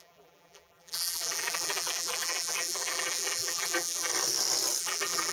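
Small motorized Num Noms toy running, its little motor and plastic gears whirring with a fast, steady clicking that starts about a second in.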